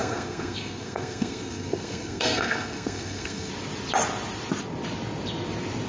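Wooden spatula knocking and scraping against a steel bowl and a non-stick pan as grated carrot is pushed out of the bowl into the pan. There are about five sharp taps, a second or so apart, and the loudest come about two and a half and four seconds in.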